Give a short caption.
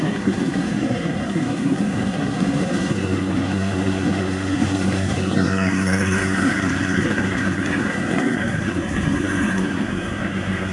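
Kubota DC-70 combine harvester's diesel engine running steadily while it harvests rice.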